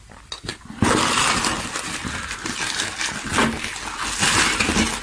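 Clear plastic zip bag rustling and crinkling as it is handled and lifted out of a cardboard box, starting about a second in, with a couple of sharper crackles.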